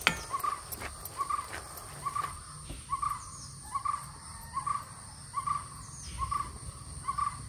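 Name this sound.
frying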